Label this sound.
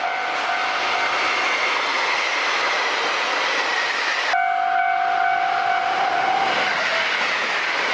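level crossing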